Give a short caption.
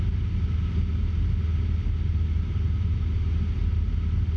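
Cessna 150's Continental O-200 four-cylinder engine and propeller droning steadily in flight, with a low hum and a faint steady higher whine over the rushing air.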